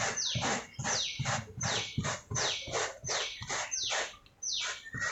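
Stiff hand brush scrubbing dirt loose from a carpeted car floor mat: quick scratchy strokes, two or three a second, each sliding down in pitch, with a brief high squeak near the end.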